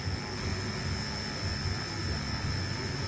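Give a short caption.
A toy remote-control excavator's small electric motors whirring as it raises its boom.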